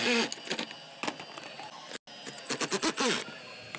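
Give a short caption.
Cordless drill-driver driving screws into wooden rails in three short bursts, its motor pitch rising and falling with each run, with sharp clicks in between.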